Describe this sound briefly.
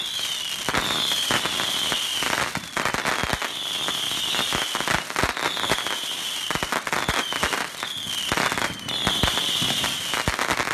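A 300-shot Crackling Saturn Missile battery firing in rapid succession: dozens of short falling whistles mixed with dense sharp crackling pops.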